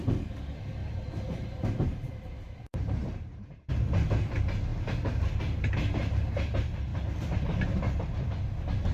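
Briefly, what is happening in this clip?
Moving train heard from on board: a steady low rumble of the running gear with wheels clicking over the rail joints.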